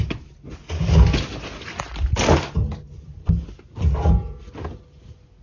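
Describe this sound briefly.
Freshly washed laundry thrown onto a wooden floor, one armful at a time: about five soft thuds, each with a rustle of fabric.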